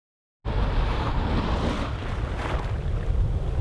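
Silence, then about half a second in, shallow surf washing in at the water's edge, with a swell of wash near the middle. Wind buffets the microphone throughout, giving a heavy low rumble.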